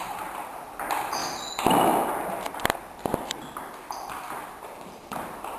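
Table tennis ball clicking off paddles and the table during a rally, with a few sharp clicks in quick succession a little past halfway. Short high squeaks come in between.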